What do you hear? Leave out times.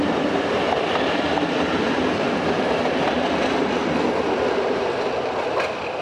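Soviet-built M62 (class 628) diesel locomotive, with its two-stroke V12 engine, hauling a train of passenger coaches past at close range.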